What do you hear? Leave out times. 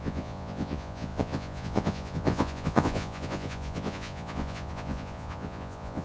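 Hoofbeats of a ridden horse on a sand arena surface, coming in irregular runs of sharp clip-clops as it moves off and canters.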